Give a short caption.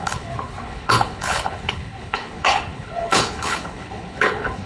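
Hand ratchet and socket working the bolts of an aluminium upper intake plenum: a run of irregular sharp metallic clicks and clinks, some with a short ring.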